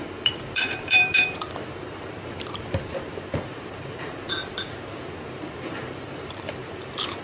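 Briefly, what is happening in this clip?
Wooden chopsticks clinking against a ceramic bowl: a quick run of four sharp, ringing clinks.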